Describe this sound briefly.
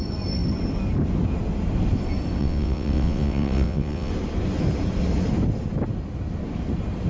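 Freight train's tank cars and boxcars rolling past: a loud, steady rumble of wheels on rail.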